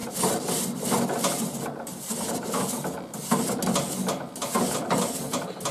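Metal grill tongs raking and poking through burning wood on a grill grate, a run of uneven scrapes and clacks of metal on metal and wood as the fire is stirred up.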